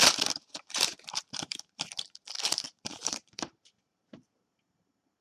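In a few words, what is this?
foil wrapper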